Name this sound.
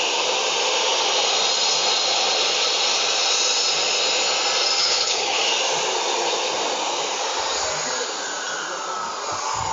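cut-off saw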